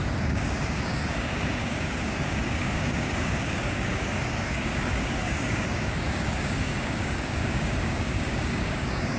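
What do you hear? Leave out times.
Steady rush of water spilling over a concrete dam wall and falling down its face.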